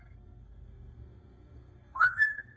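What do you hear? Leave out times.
African grey parrot whistling: a quick run of sharp clicks.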